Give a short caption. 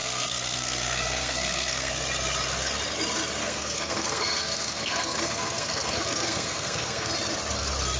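Caterpillar D6D crawler bulldozer's diesel engine running under load as the blade pushes wet clay.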